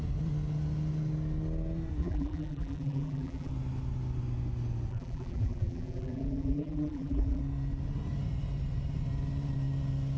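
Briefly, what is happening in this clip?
Sport motorcycle engine running at road speed, heard from the rider's seat over wind rush. The engine note climbs under throttle and drops sharply at gear changes several times, with slower falls as it eases off.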